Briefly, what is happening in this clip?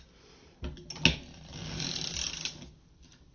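Hand-cranked circular sock machine knitting.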